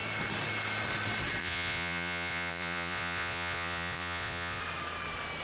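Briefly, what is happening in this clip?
Gilbert RTS snowmobile-trail groomer driving away, its engine running steadily with a high whine that slowly falls in pitch as the sound fades.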